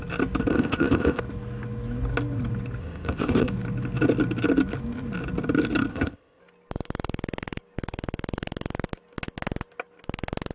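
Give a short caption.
Adhesive tape being picked at with fingernails and peeled off the glass envelope of a photomultiplier tube.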